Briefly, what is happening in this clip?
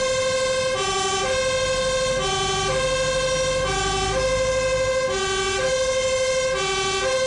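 A fire engine's two-tone siren, heard from inside the cab, sounding its emergency warning.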